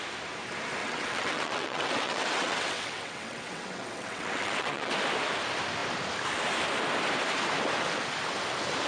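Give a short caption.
Small sea waves breaking and washing up a sandy beach.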